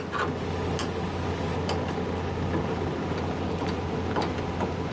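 A few scattered light metallic clicks as a screwdriver works the cable-clamp screw on a metal electrical junction box, loosening it. A steady low hum runs underneath.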